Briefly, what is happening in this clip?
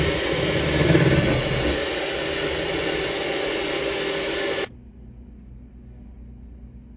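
Black+Decker electric hand mixer running steadily, its beaters whipping egg whites to peaks in a stainless steel bowl.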